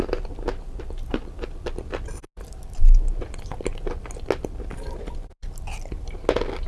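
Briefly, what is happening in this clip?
Close-up chewing and crunching of hard, crunchy food eaten from a bowl with a fork, as ASMR eating sounds, with sharp crackling bites.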